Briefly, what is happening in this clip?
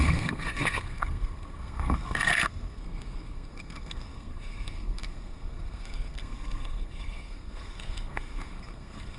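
Rustling, rubbing noise on the climber's camera microphone as it moves against cypress branches and bark.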